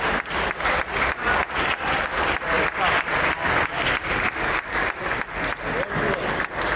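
Spectators clapping in a fast, steady rhythm of about five claps a second, with faint voices underneath. The rhythm breaks off near the end.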